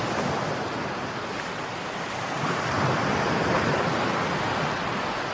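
Steady rush of wind and sea noise on the open deck of a moving car ferry, swelling slightly about halfway through.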